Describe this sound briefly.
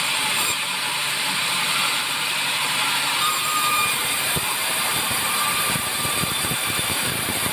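Large vertical band sawmill running, its blade cutting white meranti timber into thick boards: a steady, continuous sawing noise with no pauses.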